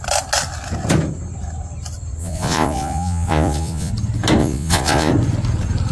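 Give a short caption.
Scattered metal clicks and knocks of a screwdriver working the rusted screws of a washing machine's sheet-metal side panel.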